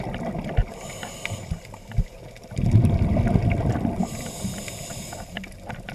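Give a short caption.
Underwater sound of a diver's breathing heard through the camera housing.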